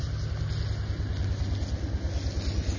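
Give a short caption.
Ford Super Duty pickup towing a flatbed trailer.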